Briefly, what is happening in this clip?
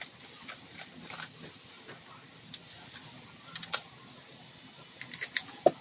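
Small plastic clicks and taps as batteries are handled and fitted into a plastic remote-controlled toy snake.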